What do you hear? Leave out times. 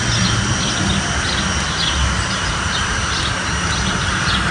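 G-scale USA Trains NYC PA-1/PB-1 model diesel locomotives running on garden track: a steady low motor and gear hum, with the wheels clicking regularly over the rail joints.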